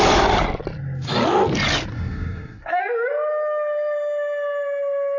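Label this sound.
wolf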